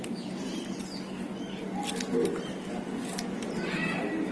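Scissors snipping through banana peel: several short, sharp cuts at irregular intervals.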